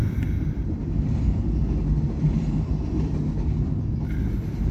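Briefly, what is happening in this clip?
Double-stack intermodal freight train rolling past, its well cars making a steady rumble of wheels on rail.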